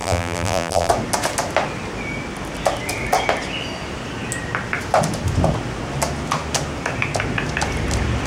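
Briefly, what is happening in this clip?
Common wood pigeon's claws clicking and tapping irregularly on a laminate floor as it walks and pecks at crumbs. A low rumble comes and goes behind it.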